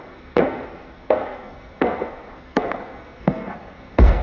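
Percussion of a soundtrack intro: sharp, ringing hits about every three-quarters of a second. Near the end they grow louder and deep bass booms join in.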